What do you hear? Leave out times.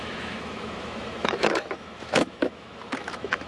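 Discarded household items being handled and rummaged through: repeated knocks, clatters and rattles in two long spells.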